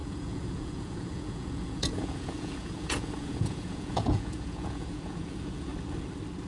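A pot of stew boiling with a steady low rumble, with a few sharp clinks and knocks around the middle as the glass lid is lifted off and a ladle goes into the pot.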